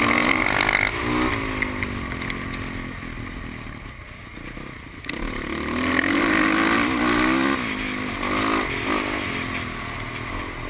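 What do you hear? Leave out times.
Dirt bike engine under way on a dirt trail, its pitch rising and falling again and again as the rider opens and closes the throttle. Heard close from the rider's helmet.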